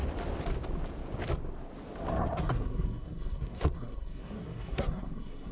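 Wind buffeting the microphone of a camera on the bow of a sailing catamaran under way, over water rushing past the hulls. A handful of sharp knocks break through, about one a second.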